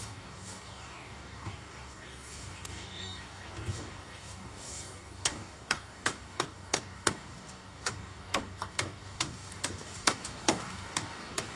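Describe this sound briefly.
Hammer driving nails into wooden fence boards.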